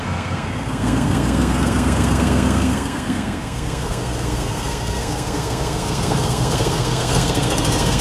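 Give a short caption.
Big American V8 engines running at low revs, their note and loudness changing several times as different cars come and go.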